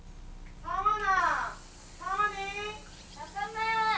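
A cat meowing three times, each call under a second long, the first rising and then falling in pitch.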